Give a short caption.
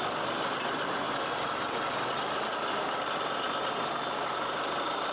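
Open safari jeep's engine running steadily at idle.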